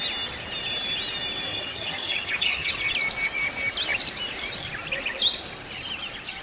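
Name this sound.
birds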